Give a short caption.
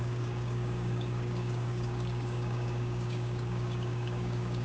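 Aquarium water trickling and splashing steadily, as from a running filter outflow or bubbler, over a constant low hum.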